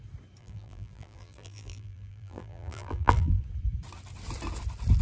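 A kitchen knife cutting limes on a plastic cutting board: light clicks and one sharp knock about three seconds in. From about four seconds in, fresh ginger is rubbed on a hand grater, a steady scraping hiss.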